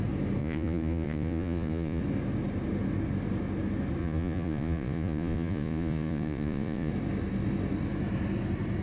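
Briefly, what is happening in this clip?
Cat purring steadily at close range, a continuous low rumble.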